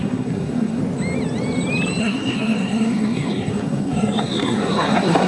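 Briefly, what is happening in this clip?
Lake water lapping steadily at the shore, with repeated high chirping calls that rise and fall throughout.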